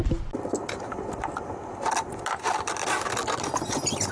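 Irregular clicks and rustling as a corrugated plastic dishwasher drain hose is handled by hand, with a low rumble in the first half second.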